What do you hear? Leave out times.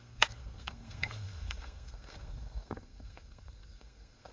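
Smith & Wesson M&P 15-22 pistol, a semi-automatic .22 LR with an 8-inch barrel, firing about a dozen single, deliberate shots at uneven spacing.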